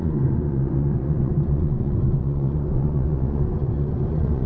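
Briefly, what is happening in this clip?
Steady low rumble of road and engine noise inside a moving car's cabin while cruising.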